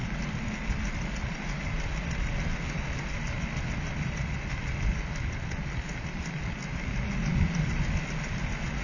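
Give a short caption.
Typhoon-force wind rushing steadily at a window, with the whir of a wind-powered toy's propeller and pedalling mechanism spinning in the gusts.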